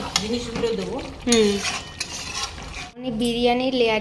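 A steel spoon stirring a thick chicken curry in a steel kadai, scraping and clinking against the metal pan a few times.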